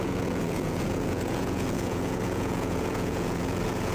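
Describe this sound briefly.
Riding lawn tractor's newly installed engine running steadily as the tractor is driven along.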